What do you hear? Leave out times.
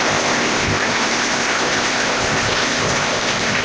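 Hailstorm: small hailstones and rain falling steadily, a dense hiss dotted with fine ticks of stones striking.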